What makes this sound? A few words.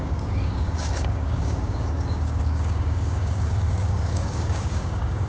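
background rumble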